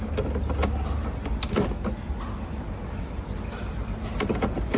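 Eggs being set into a clear plastic refrigerator egg tray: light clicks, with a sharp knock about one and a half seconds in and two more near the end, over a steady low hum.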